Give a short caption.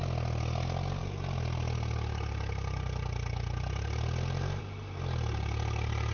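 Farm tractor's diesel engine running under load in deep mud, its pitch wavering up and down as the throttle and load change.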